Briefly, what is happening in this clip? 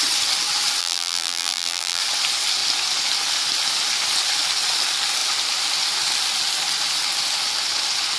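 Chopped spring onions and potatoes frying in hot mustard oil in a pan: a steady sizzle that eases slightly as the wet greens cool the oil.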